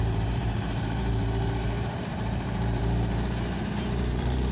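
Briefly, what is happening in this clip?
Diesel engine of a Mahindra Yuvo 575 tractor running steadily.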